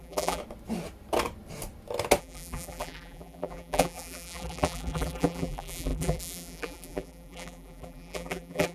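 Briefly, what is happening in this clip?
Large scissors snipping through layered paper and card, a long run of irregular short cuts as overhanging collage paper is trimmed from the edge of a board, with a softer stretch of paper rustle part-way through.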